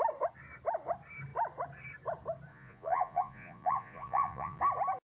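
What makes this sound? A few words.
cat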